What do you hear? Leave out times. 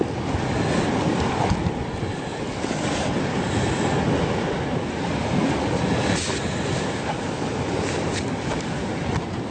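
Digging, scraping and prying at a chunk of frozen gravelly sediment to free it whole: continuous gritty scraping with many sharp clicks of stones and grit.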